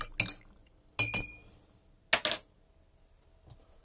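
Metal spoon stirring in a ceramic bowl, clinking against its sides: a quick run of clinks, two more about a second in, then another short run a little past halfway.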